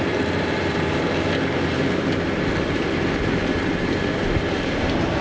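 Diesel utility tractor engine running steadily while it pulls a rear-mounted rotary tiller through the dirt of the pulling track.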